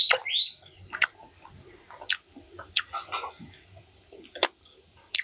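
A bird calling a quick run of rising chirps, about three a second, that stops about half a second in. After it come scattered short clicks and smacks of a man chewing and eating meat with his hand.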